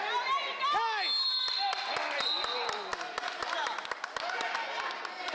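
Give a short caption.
Spectators in a gymnasium shouting and cheering during a wrestling bout, many voices at once.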